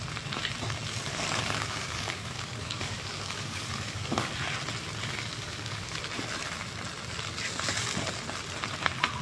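Pieces of pig's head sizzling on a wire grill over charcoal: a steady hiss with scattered sharp crackles.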